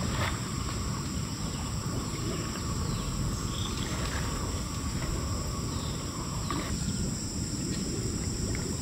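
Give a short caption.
Steady high-pitched chorus of insects, with a few faint splashes and knocks from a fishing net being hauled through pond water.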